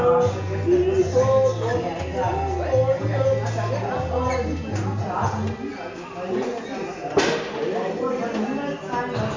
Rüttenscheid, Essen, Deutschland - ampütte
ampütte, rüttenscheider str. 42, 45128 essen
17 May 2010, 22:42